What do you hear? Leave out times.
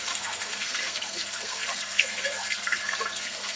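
Water pouring steadily from an inlet pipe into a small tarpaulin fish pond, a continuous splashing on the surface, with a faint steady hum underneath.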